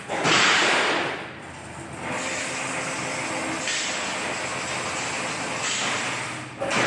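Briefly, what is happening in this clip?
Chain-link fence making machine running.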